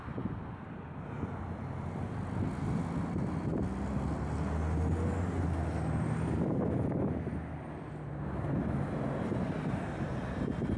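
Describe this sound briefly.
Street traffic with a heavy vehicle's engine running.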